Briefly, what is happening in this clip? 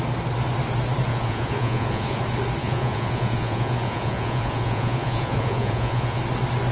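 Portable air conditioner running with a steady low hum.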